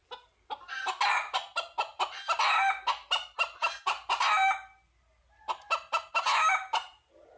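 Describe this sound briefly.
Red junglefowl calling for a hen.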